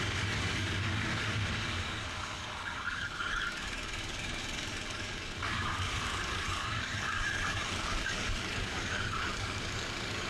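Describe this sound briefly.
Rental kart engine running at racing speed, heard from the kart's onboard camera, with wind noise.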